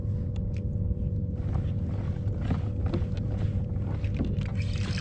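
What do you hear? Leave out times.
Steady hum and low rumble of a boat motor, with small clicks and splashes of water against the kayak.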